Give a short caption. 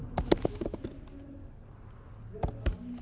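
Computer keyboard being typed on in short irregular runs of keystrokes, faint.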